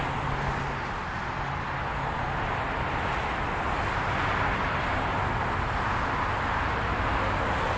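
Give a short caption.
Steady rush of freeway traffic passing close by on southbound Interstate 15, tyre and road noise without a break.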